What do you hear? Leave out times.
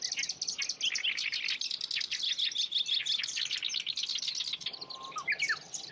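Black-browed reed warbler singing: a long, fast run of many short, varied notes, louder and softer by turns, with a few lower whistled notes that sweep upward now and then.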